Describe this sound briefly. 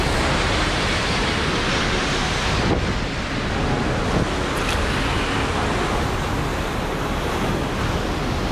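Ocean surf breaking and washing over shoreline rocks, with wind buffeting the microphone as a steady rumble.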